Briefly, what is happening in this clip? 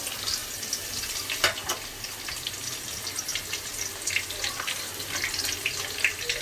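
Chopped onions frying in hot mustard oil in a steel kadai: a steady sizzle with frequent small crackles, the wooden spatula stirring them.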